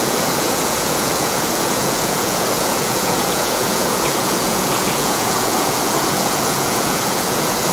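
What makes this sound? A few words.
ambience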